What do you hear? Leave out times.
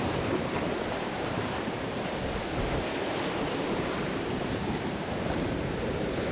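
Sea waves breaking and washing over rocks at the shoreline, a steady surging rush of surf, with wind buffeting the microphone.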